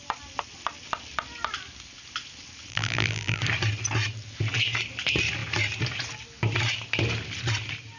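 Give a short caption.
A metal ladle stirs spices frying in oil in a steel wok.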